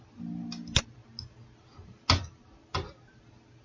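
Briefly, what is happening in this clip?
Computer mouse clicking.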